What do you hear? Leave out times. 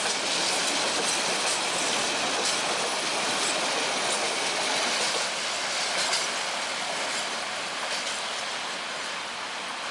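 Diesel-hauled passenger train passing close by.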